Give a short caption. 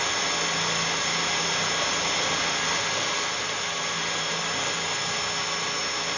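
Power drill boring rivet holes for a trim plate.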